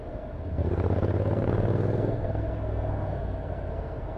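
Honda NC750X motorcycle's parallel-twin engine heard from the rider's seat, pulling harder for about a second and a half, then easing to a steady cruise, with road and wind noise underneath.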